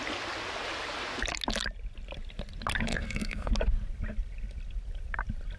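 A shallow stream running steadily, then a splash about a second in as the camera plunges under the water. After that the stream is heard muffled from underwater: a low rumble with scattered knocks and gurgles.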